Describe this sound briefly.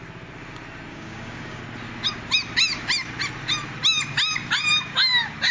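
Puppy whimpering.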